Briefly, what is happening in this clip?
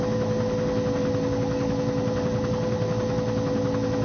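Steady aircraft cabin noise: an even engine drone with a constant whine, heard from inside the aircraft.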